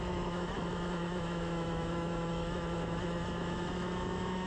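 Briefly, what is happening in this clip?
A 125 cc two-stroke TaG kart engine heard from on board, pulling up through the revs in one long slow rise.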